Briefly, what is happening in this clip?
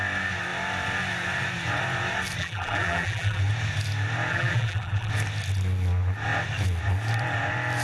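Small open race boat's engine running at high, steady revs.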